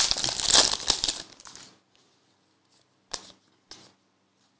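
Foil wrapper of a Recon basketball card pack being torn open and crinkled for about two seconds, followed by a single short click.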